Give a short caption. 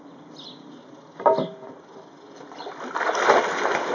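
Splashing in a shallow inflatable paddling pool as someone steps into the water and moves about in it.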